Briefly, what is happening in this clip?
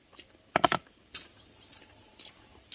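Green bell pepper crackling and squeaking as its stem and core are pushed in and broken out by hand: a scatter of small crisp snaps.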